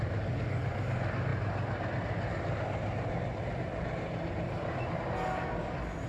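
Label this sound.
freight train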